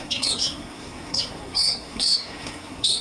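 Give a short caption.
Bourke's parakeet chick begging while being hand-fed: short, high chirps in quick runs.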